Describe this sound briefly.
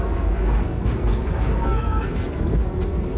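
Passenger train carriages rolling slowly along the track, heard from an open carriage window. A steady low rumble runs throughout.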